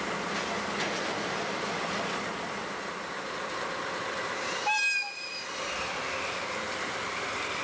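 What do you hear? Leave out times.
A pair of DD51 diesel-hydraulic locomotives hauling a train of tank wagons run past at low speed, with a steady diesel engine drone.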